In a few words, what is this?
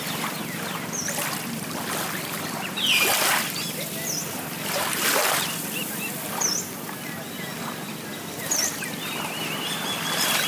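waves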